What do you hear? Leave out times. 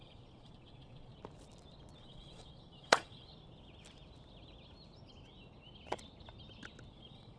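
Axe splitting firewood on a chopping block.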